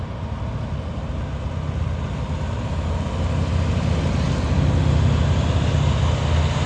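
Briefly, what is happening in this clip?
City traffic: a steady low rumble of idling and passing vehicle engines with road noise.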